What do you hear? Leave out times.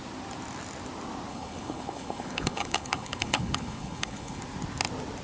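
Scattered sharp clicks and ticks.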